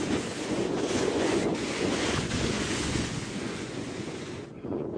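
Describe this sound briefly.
Wind buffeting the camera microphone.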